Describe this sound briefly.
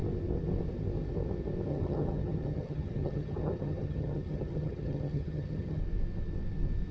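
Starship SN9's Raptor rocket engines firing as the vehicle climbs, heard from the ground as a steady low rumble with small swells.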